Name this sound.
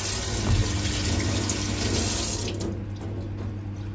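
knife chopping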